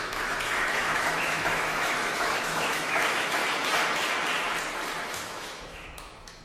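A small audience applauding, a dense patter of clapping that dies away over the last couple of seconds.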